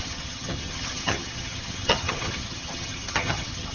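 Mixed vegetables and spices frying in oil in a stainless steel sauté pan with a steady sizzle, while a wooden spoon stirs them, scraping and knocking against the pan a few times, most sharply about two seconds in.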